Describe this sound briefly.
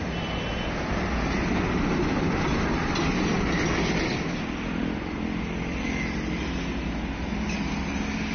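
Busy road traffic.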